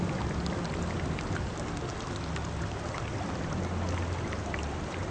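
Open wood cooking fire burning under a cast-iron pan: a steady hiss with scattered small crackles.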